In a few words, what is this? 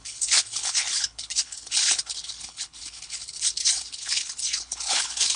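foil wrapper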